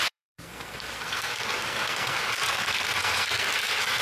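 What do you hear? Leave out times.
HO scale model freight train, led by a GE Dash 9 locomotive, rolling along the track: a steady rushing hiss of many small wheels on the rails.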